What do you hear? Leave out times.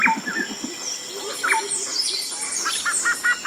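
Several wild birds calling at once in a forest chorus.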